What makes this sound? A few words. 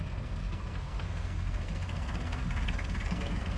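car engine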